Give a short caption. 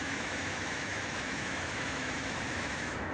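Automotive paint spray gun hissing as it lays on clear coat over the steady noise of the spray booth's air flow.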